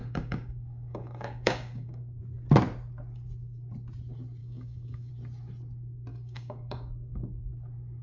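Quick light taps of a small ink pad being dabbed onto a photopolymer stamp, then a few sharper knocks, the loudest a single thunk about two and a half seconds in as the stamp goes down on the card, followed by a few soft clicks. A steady low hum runs underneath.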